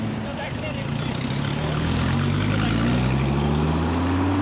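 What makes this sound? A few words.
car engine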